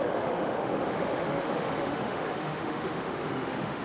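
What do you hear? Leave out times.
Steady rushing noise of a flowing river.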